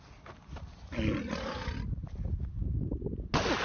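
Wind buffeting a camera microphone outdoors in rain, an uneven low rumble with gusts. A sudden loud, noisy burst comes in about three and a half seconds in.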